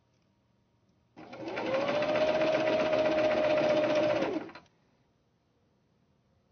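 Singer Esteem II electric sewing machine stitching through linen: about a second in, the motor winds up to a steady speed with a rapid run of needle strokes, runs for about three and a half seconds, and stops.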